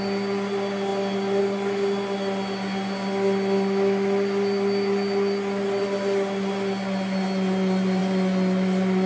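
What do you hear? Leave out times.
A 5-inch DeWalt random orbital sander runs steadily against the edge of a walnut board. The motor hum wavers slightly in pitch as the sander is worked along the edge.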